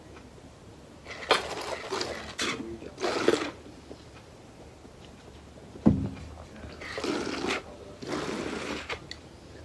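A person drinking from a mug: several short bursts of gulping and breathing noise, with one sharp click about six seconds in.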